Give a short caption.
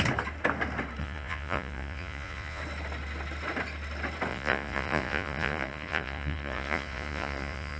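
Automated side-loader garbage truck running steadily while its arm lifts and tips trash carts into the hopper, with repeated clanks and rattles of the carts and falling trash.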